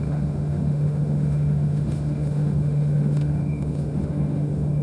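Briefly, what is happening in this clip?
A steady, unbroken low engine hum, with faint scattered ticks over it.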